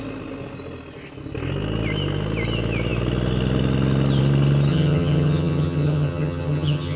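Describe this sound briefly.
An engine running, its pitch rising and falling in long swells, with birds chirping throughout.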